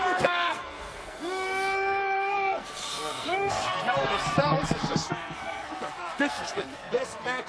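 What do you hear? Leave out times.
Excited male commentary exclamations over arena crowd noise.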